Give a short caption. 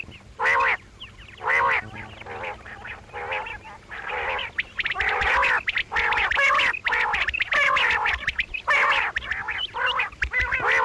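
Quail calling.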